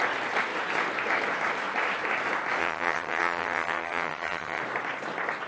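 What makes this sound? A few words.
applause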